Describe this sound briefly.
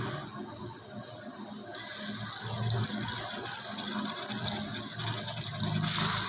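Sliced onions sizzling as they fry in hot oil in a pot.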